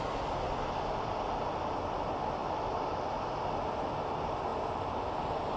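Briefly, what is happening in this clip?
Lathe running steadily with a resin and aluminum-honeycomb pen blank spinning between centers.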